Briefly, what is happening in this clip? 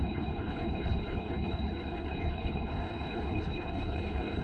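Two EMD diesel-electric locomotives, a WDG-4D and a WDG-4, idling together. Each runs a two-stroke V16 engine, and the sound is a steady, even engine rumble with a constant high whine over it.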